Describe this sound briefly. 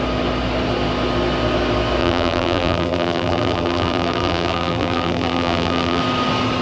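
Steady machine-like hum with a few steady tones running through it.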